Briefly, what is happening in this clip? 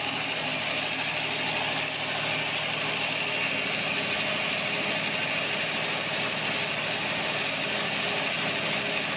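Cummins diesel generator-set engine running steadily at a constant speed, with its turbocharger and fan. The engine is running on its newly replaced drive belt, with the tensioner removed.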